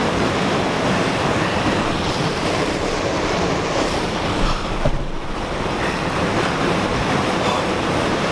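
Creek water rushing over rocks, a steady loud hiss close to the microphone. A brief low thump about four and a half seconds in.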